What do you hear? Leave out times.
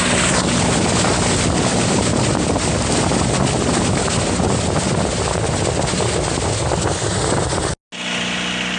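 Water rushing and splashing against the hull of a moving boat, with wind on the microphone, over the steady drone of the boat's Mitsubishi 4DR5 four-cylinder diesel engine.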